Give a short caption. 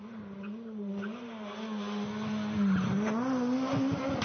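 Rally cars on a tarmac stage, one after another with sudden cuts between them, engines revving hard and dropping in pitch on each gear change or lift-off.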